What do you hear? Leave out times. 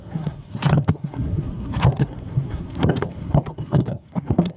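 Utensils knocking and scraping against a large cooking pot in quick, irregular strokes as the haleem is worked, over a steady low hum.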